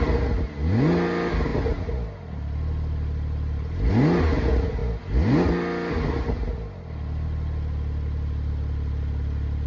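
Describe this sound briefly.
Porsche 911 Turbo S twin-turbo flat-six, stationary, revved with the sports exhaust on. It idles.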